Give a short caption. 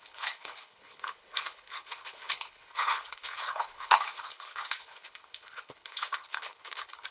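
A 2 mm hex driver backing out small screws from the plastic centre brace of a Redcat MT10E RC monster truck chassis. It makes an irregular patter of small clicks, scrapes and plastic rattles, with a few sharper clicks now and then.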